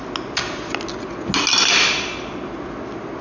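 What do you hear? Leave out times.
Hands kneading and squishing clear slime mixed with sand, giving irregular sticky clicks and pops.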